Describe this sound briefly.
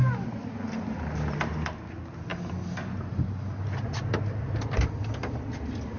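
Clicks and knocks of a lever door handle and latch being worked and a door opened.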